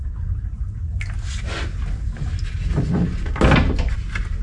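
Rubber toilet plunger being worked and moved about in a ceramic toilet bowl just after the blockage has cleared and the bowl has drained: a few separate squelches and thunks, the loudest about three seconds in.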